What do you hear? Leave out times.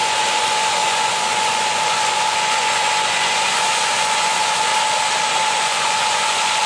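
Case IH 9240 combine running steadily while harvesting corn: its engine and threshing machinery make a loud, continuous mechanical noise.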